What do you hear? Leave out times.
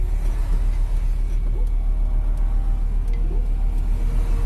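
Steady low engine and road drone inside a moving car's cabin.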